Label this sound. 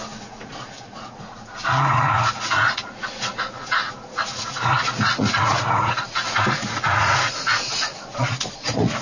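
dog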